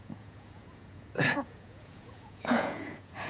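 A person's short, sharp gasp about one and a half seconds in, followed by two heavier breaths.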